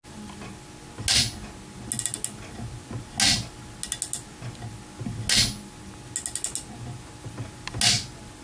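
Tohnichi QSPCA slip-type click torque wrench clicking four times, about every two seconds, each sharp click marking that the set torque has been reached and its cam link is slipping so no further torque can be applied. Between the clicks come short quick runs of four or five light ticks.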